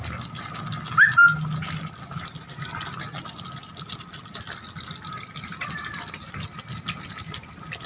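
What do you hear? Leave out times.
Pork humba simmering in a frying pan: the thick soy-and-vinegar sauce bubbling with many small pops and crackles.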